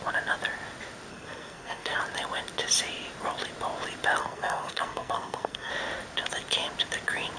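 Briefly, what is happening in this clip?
A man whispering, reading a story aloud.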